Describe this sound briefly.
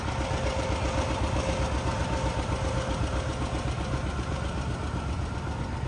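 Vehicle engine idling with a rapid, even pulse and a faint steady whine above it.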